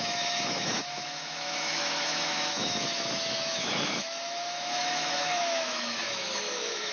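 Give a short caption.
Bench table saw running with a steady whine while pine pallet slat is cut, with repeated short rasps as the blade goes through the wood.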